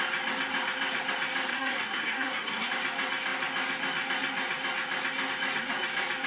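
Steady, rapid mechanical running noise with an even clatter, like a small motor or engine, after a sharp click at the very start.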